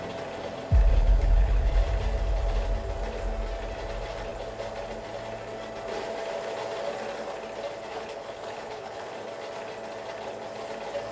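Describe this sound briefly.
A small machine running steadily with a light mechanical clatter.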